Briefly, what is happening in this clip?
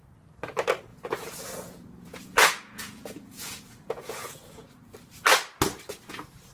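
Ice hockey stick shooting pucks off a plastic shooting pad.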